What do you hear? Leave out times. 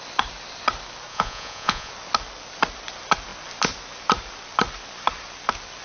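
Hatchet chopping into wood on a log, shaping a pointed wooden stake.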